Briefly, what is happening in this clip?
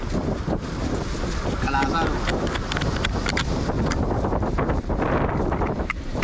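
Wind buffeting the microphone in a steady, loud rumble, with snatches of voices underneath.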